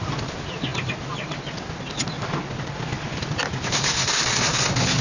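A few faint clicks, then thin plastic bags crinkling and rustling as they are handled, starting about three and a half seconds in.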